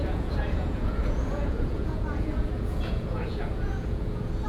法治公園, Da’an Dist., Taipei City - in the Park
in the Park, The elderly and children